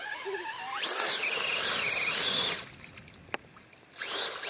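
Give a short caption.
Brushless electric motor of an RC rock crawler whining as it revs up and down.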